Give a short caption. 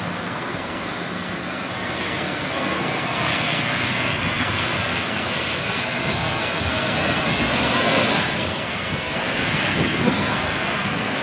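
Airplane passing by.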